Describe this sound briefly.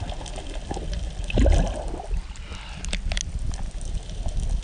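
Underwater sound recorded by an action camera held at arm's length during a freedive: a steady, muffled water wash with scattered sharp clicks.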